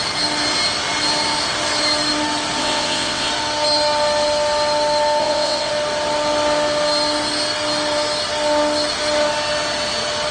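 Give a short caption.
CNC router spindle routing grooves into a solid-wood door panel: a steady machine whine over the noise of the cutting bit.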